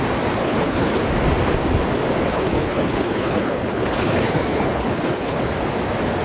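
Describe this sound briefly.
Ocean surf breaking on a sandy beach: a continuous rushing that swells and eases with each set of waves.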